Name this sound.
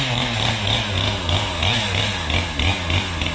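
sawmill engine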